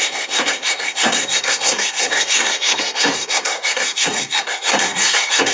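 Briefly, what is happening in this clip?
Hacksaw blade in a hand-held blade handle cutting through a metal stopper bracket on a scooter frame, sawn with continuous rapid back-and-forth strokes, each stroke a harsh metal-on-metal rasp.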